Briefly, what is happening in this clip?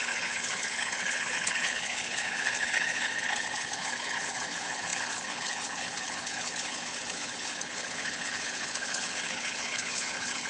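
Model trains running on a layout.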